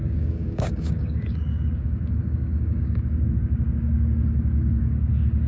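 A steady low rumble that grows slightly louder toward the end, with one sharp knock about half a second in and faint bird chirps near the end.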